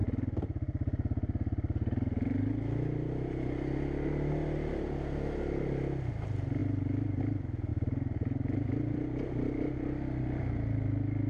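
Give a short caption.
ATV engine running steadily while riding a dirt trail.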